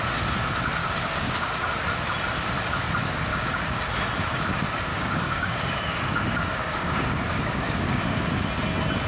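Bangladesh Railway intercity passenger train rolling away around a curve: a steady rumble of coach wheels on the rails.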